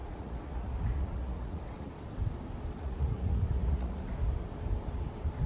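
Wind buffeting the microphone: an uneven low rumble that swells and fades.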